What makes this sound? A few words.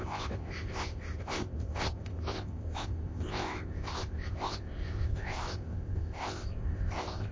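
dog grooming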